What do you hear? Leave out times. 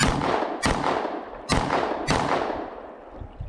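Pistol shots fired in pairs.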